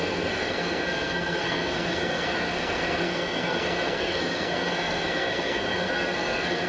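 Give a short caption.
Open-top hopper cars of a unit rock train rolling past.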